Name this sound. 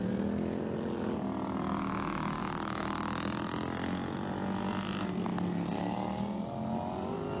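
lawn mower engine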